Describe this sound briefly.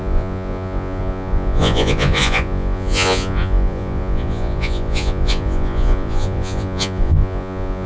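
A deck of oracle cards being shuffled by hand.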